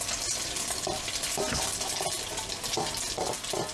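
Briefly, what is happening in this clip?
Hot oil sizzling steadily in a stainless steel pan as an egg-dipped matzah roll fries. A spoon knocks against a steel mixing bowl seven or so times, some knocks briefly ringing.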